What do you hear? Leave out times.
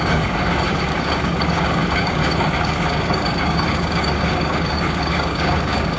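Sumo Crown rice combine harvester running steadily as it cuts rice, a steady engine hum.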